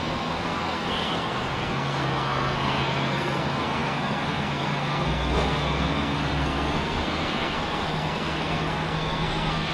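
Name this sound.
engine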